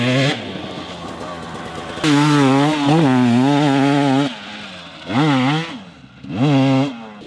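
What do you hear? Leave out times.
2019 KTM 300 XC carbureted single-cylinder two-stroke dirt bike engine being ridden hard, revving up and dropping off again and again as the throttle is opened and shut. The pitch swoops up and down through loud surges, with quieter lulls between them.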